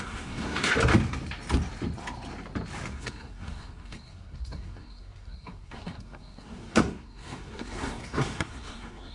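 Scattered knocks, clicks and rustling of interior trim parts being handled and fitted inside a car, with a sharp knock about six and a half seconds in and two more near the end.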